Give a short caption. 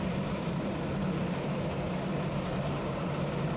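Airbus A319 airliner landing: continuous loud jet engine noise with a steady low hum as it comes in over the runway.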